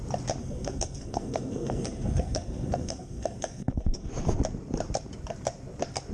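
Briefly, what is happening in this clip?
Hooves of a Friesian horse pulling a cart on a tarmac road.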